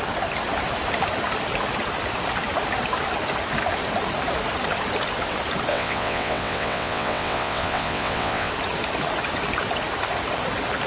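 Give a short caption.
Shallow rocky forest stream flowing steadily over pebbles and stones.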